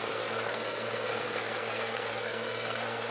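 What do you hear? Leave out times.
1959 John Deere 95 combine running as it harvests wheat: a steady engine note with the hum of its threshing and straw-spreading machinery.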